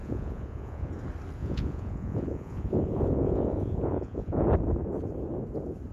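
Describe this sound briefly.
City street ambience: a steady traffic rumble with vehicles passing, and wind buffeting the microphone.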